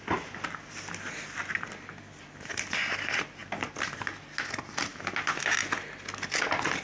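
Foil blind-bag packets and a folded paper leaflet crinkling and rustling as they are handled and opened out: irregular crackles, sparse at first and busier from about three seconds in.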